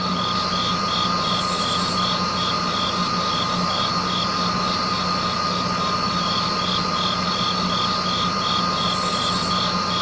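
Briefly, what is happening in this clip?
A steady looping ambient bed: a low hum and a steady high tone under a fast, even pulsing trill.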